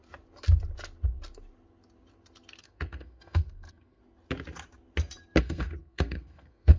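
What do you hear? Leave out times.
Metal parts of a rotary hammer's tool holder (springs, washers and sleeve) clicking and clinking as they are worked off by hand and handled on a bench.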